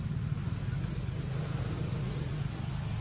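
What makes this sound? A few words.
rumble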